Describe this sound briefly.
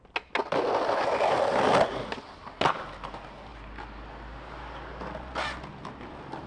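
Skateboard wheels rolling over street asphalt and concrete, in several separate runs broken by sharp clacks of the board hitting the ground.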